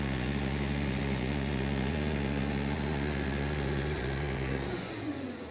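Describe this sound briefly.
Crane engine running steadily at raised revs while holding a suspended weighbridge platform section.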